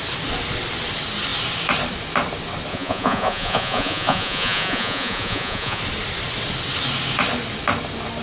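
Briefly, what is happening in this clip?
Chicken and garlic sizzling in oil in a frying pan as they are stirred, with sharp clicks and scrapes of the utensil against the pan.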